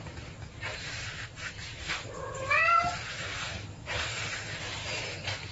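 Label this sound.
kitten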